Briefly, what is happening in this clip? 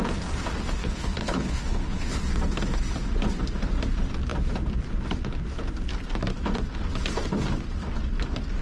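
Rain falling on a car's windshield and roof, heard from inside the car: many irregular drop taps over a steady low rumble.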